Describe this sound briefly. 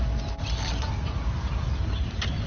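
Metal tongs clicking as grilled prawns are lifted off the grill and laid on a banana leaf, a dozen or so short clicks spread through, over a low steady rumble.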